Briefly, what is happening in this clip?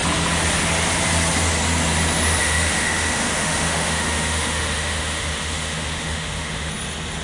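A diesel multiple unit passing along the platform, its underfloor diesel engines running with a steady low throb over wheel and rail noise.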